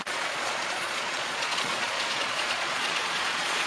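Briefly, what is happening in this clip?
Model trains running on the layout's track: a steady rolling hiss and rattle of wheels and motors, with light clicking over the rails.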